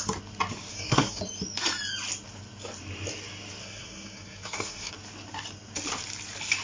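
Packaging being handled and opened: scattered small clicks, taps and crinkles of plastic wrap and cardboard around a boxed solar lantern.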